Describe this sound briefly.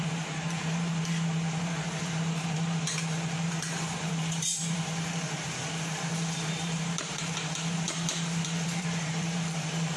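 Steady hum and hiss of a kitchen fan running, with a few light knocks of a spoon against a steel pan.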